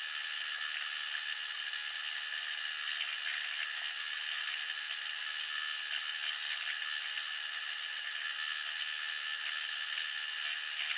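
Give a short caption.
Simplicity 12-needle felting machine running: a steady whir from its motor and needle bar punching wool felt.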